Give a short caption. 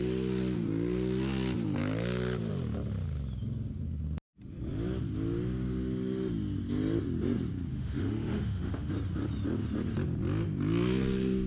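ATV engine revving hard and falling back again and again, pitch swinging up and down in repeated surges.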